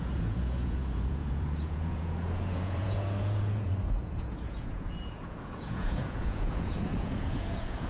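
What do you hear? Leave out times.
City street traffic: a steady rumble.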